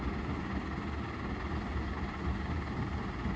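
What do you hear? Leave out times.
Jonsson 1208 mobile jaw crusher running together with a tracked screening plant and excavator: a loud, steady din of diesel engines and crushing machinery.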